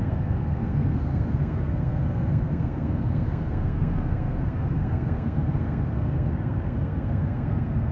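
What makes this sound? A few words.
ambient drone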